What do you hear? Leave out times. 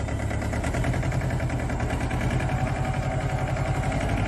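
Mahindra Jivo 225 DI tractor's small two-cylinder diesel engine running steadily with an even, rapid firing beat.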